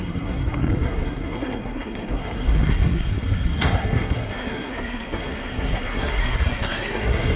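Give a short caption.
A mountain bike ridden on a dirt trail.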